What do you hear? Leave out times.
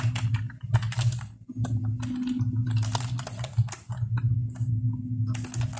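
Typing on a computer keyboard: three quick runs of keystrokes with short pauses between them, over a low steady hum.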